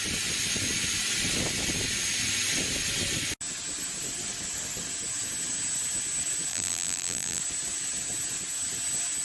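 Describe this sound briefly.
CNC milling machine with its spindle running at high speed, cutting metal: a steady, loud hiss and whine with a thin high tone held throughout.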